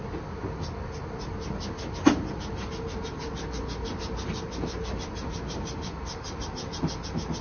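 Steady machinery hum in a ship's laundry room: a low rumble with a constant mid-pitched tone. A fast, even high ticking runs over it from about two seconds in. One sharp click, the loudest sound, comes nearly two and a half seconds in.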